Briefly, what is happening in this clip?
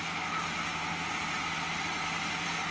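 Belt-driven sawmill bandsaw running steadily while a plank of jati Belanda is fed through and ripped into rafter stock, with a few light knocks scattered through.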